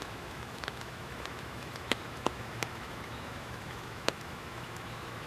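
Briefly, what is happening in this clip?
Sparse water drops landing one at a time at irregular moments, about a dozen short sharp plinks over a faint steady hiss.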